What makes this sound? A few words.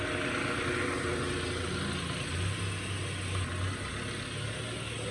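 car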